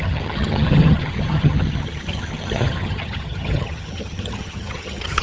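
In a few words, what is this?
wind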